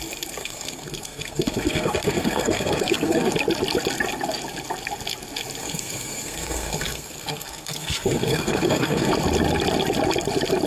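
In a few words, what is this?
bubbles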